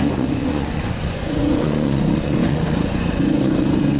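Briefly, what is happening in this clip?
Beta 500 RR-S dual-sport motorcycle's single-cylinder four-stroke engine under way on a dirt trail. The throttle is opened and eased off again and again, so the engine note keeps rising and falling.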